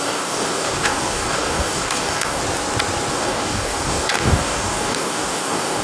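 A kitten playing with a feather wand toy on a fleece blanket: about six light clicks scattered through the middle, and soft thuds about four seconds in, over a steady hiss.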